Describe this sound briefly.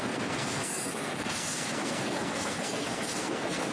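Norfolk Southern intermodal freight train's cars rolling past: a loud, steady rumble of steel wheels on rail with a constant clickety-clack of wheels over rail joints.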